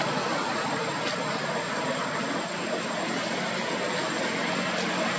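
Steady outdoor background noise: an even hiss with no distinct calls or knocks.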